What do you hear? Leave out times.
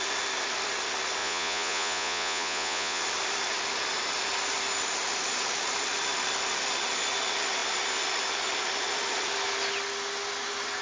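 Corded circular saw cutting plywood, running steadily with a steady whine, its dust-extraction hose drawing alongside.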